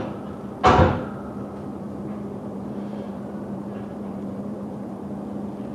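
Two knocks about a second apart from the steel pull-up bar as hands take hold of it, then a steady low hum.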